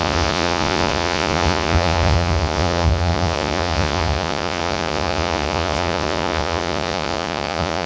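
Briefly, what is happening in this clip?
Diesel-electric multiple unit running slowly over station-yard track, a steady rumble of engine and wheels with wind buffeting the microphone at the open window, and a few low thumps.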